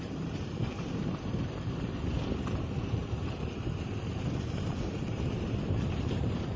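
Steady wind buffeting the microphone of a moving vehicle: a dense low rumble, with the vehicle's running noise mixed in.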